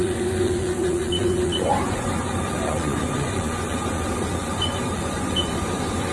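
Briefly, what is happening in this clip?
Haas ST-20 CNC lathe spindle running under a steady machine hum.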